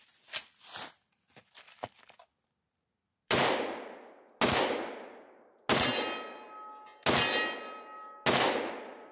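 Glock 20 pistol firing 10mm Auto rounds: five shots at a steady pace, about one every 1.2 seconds, each ringing out in a long echo. They start about three and a half seconds in, after a few faint clicks.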